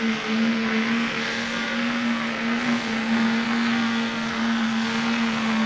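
Super stock International pulling tractor's engine running flat out under load during a pull, a loud steady drone that holds one pitch, with a heavy rushing noise over it.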